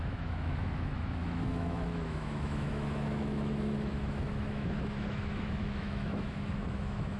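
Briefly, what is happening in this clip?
Motor of a small aluminium boat running under way.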